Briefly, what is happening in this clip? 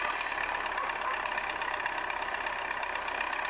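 MTZ-type tractor's diesel engine being started: the electric starter whines.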